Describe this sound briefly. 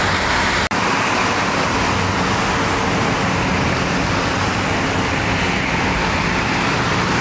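Steady road-traffic noise with a low engine hum running under it.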